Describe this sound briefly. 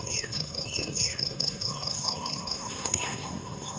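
Insects in forest undergrowth.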